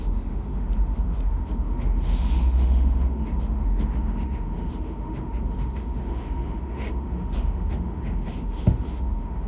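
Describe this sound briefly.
Pen tip scratching and ticking on paper in short, irregular strokes as Chinese characters are handwritten, over a faint steady hum.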